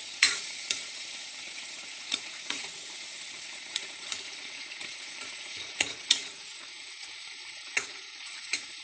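Small tomatoes frying in a metal wok with a steady sizzle, while a metal ladle stirs and mashes them, clinking and scraping against the pan at irregular moments. The tomatoes are softening and releasing their water as they break down.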